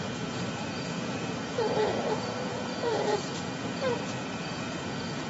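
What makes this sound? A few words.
puppy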